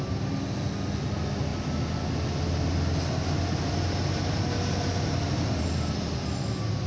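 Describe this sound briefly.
Scania 113's straight-six diesel heard from inside the cab, running in gear down a long mountain grade so the engine holds the truck back; its pitch drifts slowly up and down. A few brief hisses break in along the way.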